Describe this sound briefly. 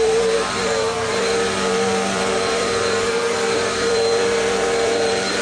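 Bissell PowerForce Helix upright vacuum cleaner running on carpet, a steady motor whine that wavers slightly as it is pushed back and forth.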